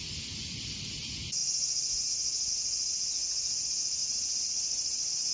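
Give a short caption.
Insects chorusing in summer: a dense, steady high-pitched drone.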